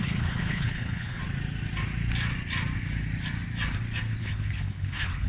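Footsteps brushing through tall grass, a string of irregular short rustles from about two seconds in, over a steady low rumble.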